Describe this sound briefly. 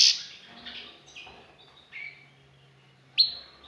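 European goldfinch singing.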